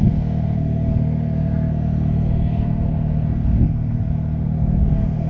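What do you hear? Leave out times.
A motor running steadily at a constant pitch, a low hum.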